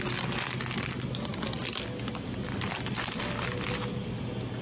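Plastic food packaging crinkling as it is handled, in dense bursts of crackles through the first three and a half seconds, then only a few, over a steady low hum.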